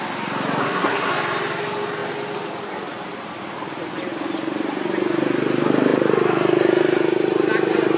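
A motor vehicle engine, growing louder through the second half as it comes closer, with a steady low hum.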